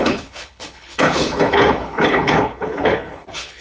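Irregular wooden knocks and scrapes from a board and tools being handled and set up at a wooden workbench, about to be split with a rip saw.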